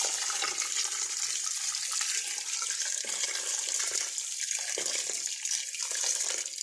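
Water poured in a steady stream from a stainless steel jug into a large stainless steel pot of goat meat and vegetables, splashing onto the meat as the pot fills, stopping abruptly at the end.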